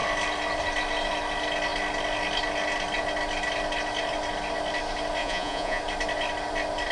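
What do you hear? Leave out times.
BM02 vacuum laminating machine running its laminating cycle with its blower fan switched off: a steady hum with several held tones.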